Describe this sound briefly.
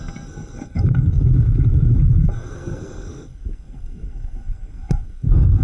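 Scuba diver breathing through a regulator underwater.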